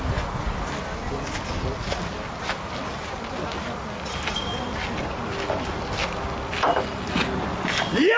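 A single sharp knock about six and a half seconds in, as the rolling minigolf ball strikes the obstacle at the end of the lane. A man's voice then calls out loudly near the end, over low outdoor background.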